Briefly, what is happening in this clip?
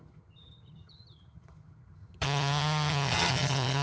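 Stihl two-stroke chainsaw revving to full throttle and cutting into walnut wood.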